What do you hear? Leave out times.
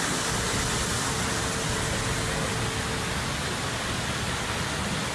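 A mobile crane's diesel engine running with a low rumble under a steady rushing noise as it holds a steel footbridge.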